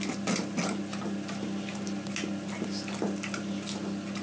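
Labrador retriever licking peanut butter off fingers: scattered wet smacks and tongue clicks at an uneven pace, over a faint steady hum.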